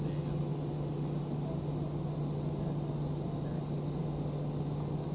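Airbus A320-family airliner's jet engines and airframe heard from inside the cabin while taxiing: a steady hum with a strong low drone over a rumble.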